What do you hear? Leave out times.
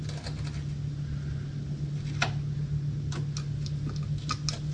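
Scattered small metallic clicks and ticks as a hand turns the nut and adjuster on a Honda CBR600 F4's swingarm pivot bolt.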